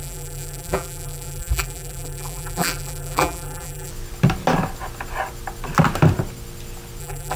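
Scattered small clicks and knocks of objects being handled close to the microphone, about ten in all, the loudest near three and six seconds in.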